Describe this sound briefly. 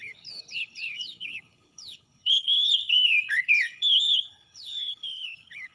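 Oriental magpie-robin singing.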